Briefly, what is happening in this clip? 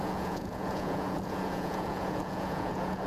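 Tokyu 5080 series subway train running through a tunnel, heard from inside the car: a steady rumble of wheels on rail with a low hum.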